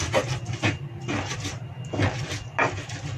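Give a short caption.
A pestle grinding shallots, garlic, chili and salt into a paste in a shallow cobek mortar.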